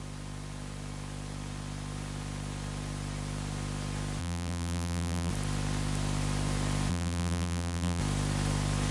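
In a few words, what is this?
static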